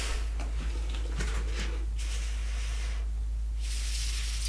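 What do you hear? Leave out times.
Air blown through a long plastic tube with a nozzle onto wet acrylic paint, heard as several spells of hiss.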